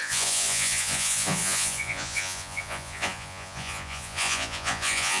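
Small hand shovels digging into dirt and leaf litter: about half a dozen sharp scraping strokes. Birds chirp a few times between the strokes.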